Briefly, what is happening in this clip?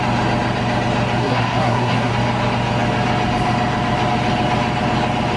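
Milking-system vacuum pump running steadily: a constant, even, engine-like hum.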